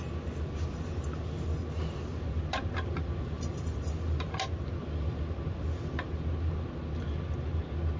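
A few light metallic clicks as a notched steel straightedge is set down on the guitar neck's frets, over a steady low hum.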